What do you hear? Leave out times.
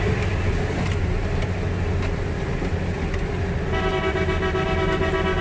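Toyota Land Cruiser's engine running under load on an off-road course, heard from inside the cabin, its pitch stepping up and down with the throttle.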